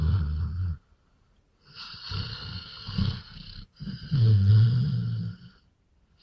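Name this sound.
dog snoring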